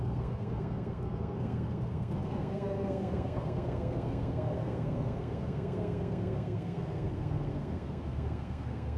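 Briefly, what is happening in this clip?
Inside a 2004 New Flyer DE40LF diesel-electric hybrid bus under way: a steady drone from its Cummins ISL diesel.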